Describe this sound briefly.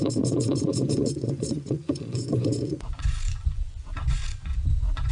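Ratchet wrench clicking quickly and steadily as it is worked on the threaded rod of a cup-type bushing press, pressing a rubber bushing into a BMW E39 aluminium rear wishbone.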